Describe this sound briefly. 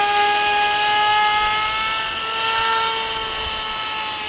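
Hobbyzone Aerobird RC plane's brushed Speed 400-class ferrite-magnet motor and 6x3 propeller whining in flight: a steady pitched drone that slowly sags and rises in pitch.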